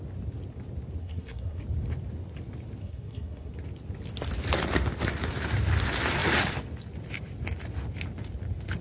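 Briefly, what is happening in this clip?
Cats licking and chewing lickable cat-treat paste from a hand-held squeeze tube: a steady run of small, wet licking clicks.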